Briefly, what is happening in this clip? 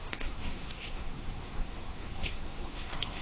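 White Pomeranian biting and chewing a dog-safe strawberry cake pop.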